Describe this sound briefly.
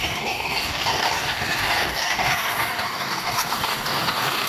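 Farm tractor engine running while pulling a beet-hoe cultivator through the field, swelling and fading several times as it moves past.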